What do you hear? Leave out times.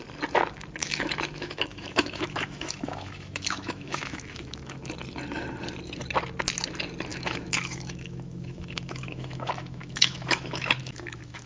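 Close-miked eating of a mushroom cheeseburger: biting and chewing, with many short, sharp, irregular mouth clicks and light crunches.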